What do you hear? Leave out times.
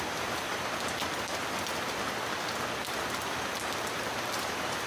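Heavy rain falling steadily: an even hiss with scattered sharp ticks of single drops.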